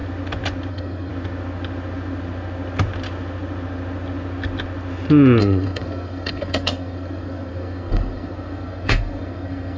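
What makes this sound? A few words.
computer keyboard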